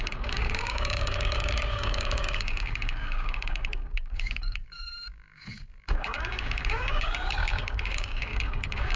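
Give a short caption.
Radio-controlled car's motor whining as the car speeds up again and again in rising glides, with tyre and chassis rattle on asphalt, heard from a camera mounted on the car.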